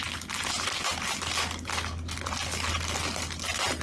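Packaging crinkling and rustling in the hands in irregular crackles as a paper blending stump is taken out of its pack.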